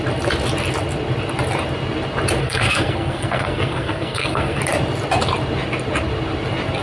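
A person eating instant noodles and rice: quiet chewing and mouth sounds, with a few short clicks and scrapes, the loudest about two and a half seconds in, over a low steady hum.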